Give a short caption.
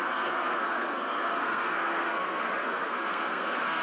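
Steady outdoor hiss from the nest-cam microphone, with a few faint, short bird chirps scattered through it.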